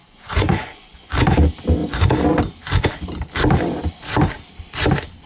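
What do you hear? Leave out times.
Chef's knife slicing a jalapeño on a wooden cutting board.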